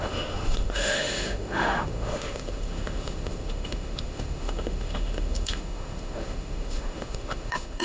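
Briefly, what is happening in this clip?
A person eating instant noodles and enoki mushrooms: noodles slurped into the mouth and chewed, with many short wet mouth clicks and smacks.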